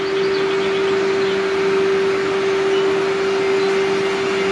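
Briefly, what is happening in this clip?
A train running past on the line.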